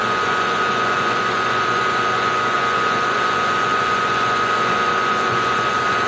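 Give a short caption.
Milling machine spindle running with a steady high whine while a drill bores a hole in a metal block held in the vise.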